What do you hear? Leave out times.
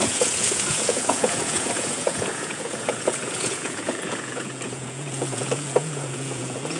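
Wind buffeting the microphone and tall grass swishing and brushing against the camera as it pushes along a grassy trail, with scattered light clicks and knocks.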